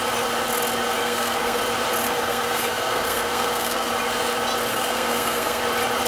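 Felt-tip pen scratching across a sheet of paper in quick sketching strokes, most of them in the first half, over a steady hum.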